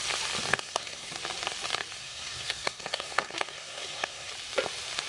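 Clam meat sizzling in hot soybean oil in a frying pan while a metal spatula stirs it, clicking and scraping against the pan. The sizzle is loudest at first and drops about half a second in, leaving a quieter hiss under the spatula's clicks.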